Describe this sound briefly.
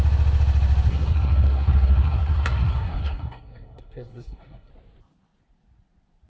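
A 2014 Honda Pioneer 700's single-cylinder engine is started.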